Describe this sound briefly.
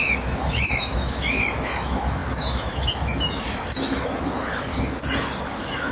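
Birds chirping and calling.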